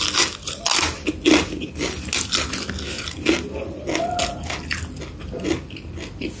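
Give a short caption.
Close-miked eating.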